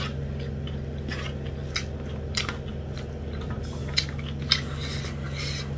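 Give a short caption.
Close-miked chewing of mouthfuls of rice and dried buffalo-meat curry, with frequent sharp wet mouth clicks and smacks over a steady low hum.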